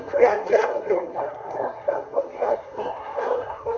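A pack of dogs yipping and whining while clamouring for food at feeding time, many short high calls overlapping one after another.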